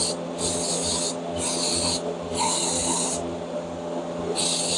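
Repeated bursts of hissing, each under a second or so with short gaps, the last one longer, over the steady low hum of a shop heater burning used oil.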